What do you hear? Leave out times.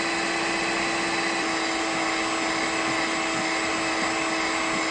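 Electric hand mixer whipping cream in a glass jar.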